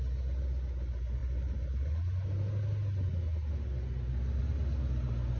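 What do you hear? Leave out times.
Modified Jeep Grand Cherokee Trackhawk's supercharged 6.2-litre V8 idling and creeping at low speed with a steady deep exhaust note.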